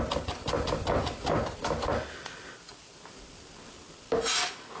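Chef's knife chopping garlic on a plastic cutting board: quick knocks, about four a second, for the first two seconds, then a pause. A short scrape follows near the end.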